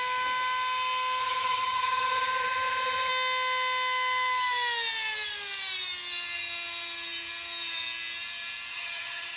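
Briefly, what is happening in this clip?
Dremel rotary tool with an abrasive cut-off wheel grinding through a metal wire rack.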